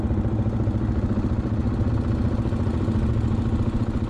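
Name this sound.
motorcycle engine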